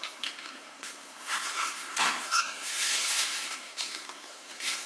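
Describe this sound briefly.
Chef's knife cutting through the base of a clump of golden enoki mushrooms on a wooden cutting board, two runs of crisp crackling as the stems give.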